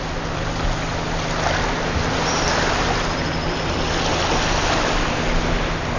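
Small waves lapping on a pebble shore of a calm bay, a steady wash of water noise with a low, even hum underneath.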